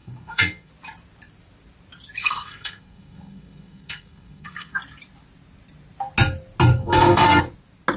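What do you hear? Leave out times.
Cinnamon tea being poured into a stoneware cup.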